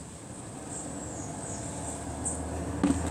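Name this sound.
vehicle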